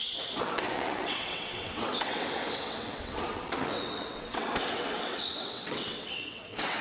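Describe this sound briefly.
Squash rally.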